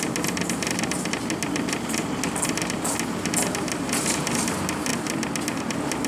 Poznan, Piatkowo, Sobieskiego tram loop - restless window
a rattling window in a tram car